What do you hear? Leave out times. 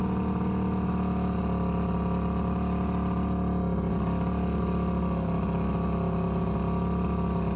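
1978 Johnson 115 hp V4 two-stroke outboard running steadily on the trailer, with one cylinder not firing properly.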